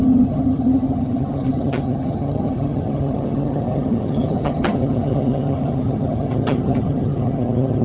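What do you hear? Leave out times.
Hamburg S-Bahn electric multiple unit running steadily along the line, heard from the driver's cab: an even rumble of wheels on rail under a steady electric hum, with a few sharp clicks scattered through.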